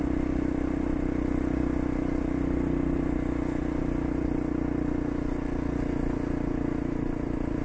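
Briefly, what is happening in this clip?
Honda Cross Cub JA45's single-cylinder four-stroke engine running through a Yoshimura exhaust, cruising steadily at low speed. The engine note holds nearly even throughout.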